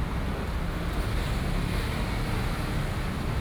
Zhonghua St., Luzhou Dist., New Taipei City - Selling sound
In front the fruit shop, Selling sound, Traffic Noise, Binaural recordings, Sony PCM D50 + Soundman OKM II
New Taipei City, Taiwan, October 2013